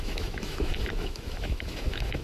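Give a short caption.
Footsteps and rustling of brush against clothing and gun as a hunter pushes through dense scrub, with scattered sharp clicks and snaps.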